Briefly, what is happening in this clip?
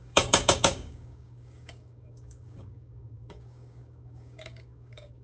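Quick runs of sharp taps, three to five at a time, as a spatula is knocked against the rim of a cooking pot to shake off pesto scraped from the jar, with small scraping clicks between them.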